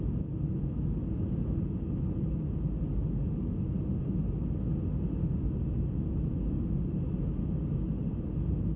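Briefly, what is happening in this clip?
Airbus A319 jet engines and airflow heard from inside the passenger cabin over the wing: a steady, even rumble with a faint high whine on top.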